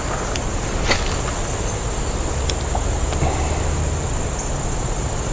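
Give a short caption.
Insects trilling steadily at a high pitch over a faint outdoor hiss.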